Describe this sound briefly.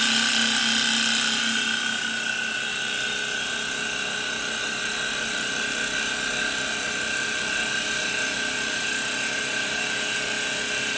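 CNC wood turning lathe running, its spindle whining steadily while the cutter shaves the spinning wooden blank into a table leg.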